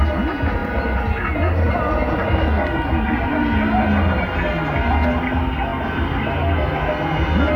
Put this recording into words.
ON FAIT LE MAXIMUM DE BRUIT POUR SOUTENIR UN CANDIDAT